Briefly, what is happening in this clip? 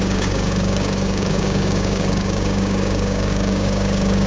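Walk-behind gas lawnmower engine running steadily under load while mowing through fallen leaves.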